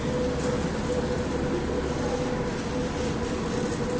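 Steady noise inside a Moskva-2024 metro car, with a constant mid-pitched hum over it.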